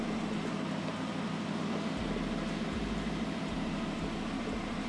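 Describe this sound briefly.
Lamborghini engine running steadily at low revs.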